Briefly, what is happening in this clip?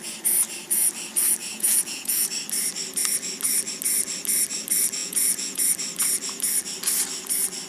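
Stuart 10V model vertical steam engine running smoothly on compressed air at very low pressure, its exhaust puffing in a fast, even beat.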